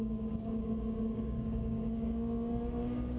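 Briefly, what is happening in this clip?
Renault Clio RS R27's 2.0-litre four-cylinder engine running hard from inside the cabin on track, its note climbing slowly.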